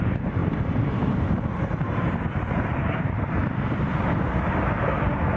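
A steady outdoor roar of wind buffeting the microphone, with a rumble underneath.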